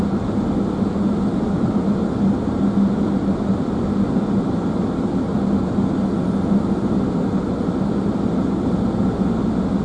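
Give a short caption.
Steady cabin noise of a car cruising on a highway: engine and tyre drone with a constant low hum, heard from inside the car.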